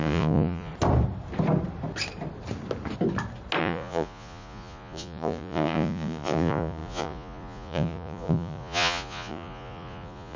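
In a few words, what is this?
plywood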